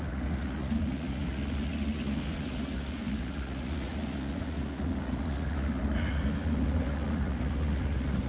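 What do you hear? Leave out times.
A bass boat's 90-horsepower outboard motor running steadily with the boat underway, an even low drone with no breaks.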